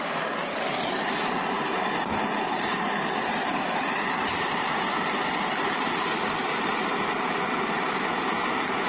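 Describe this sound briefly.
Hand-held propane torch burning with a steady hiss as it heats a cast aluminum casing for brazing.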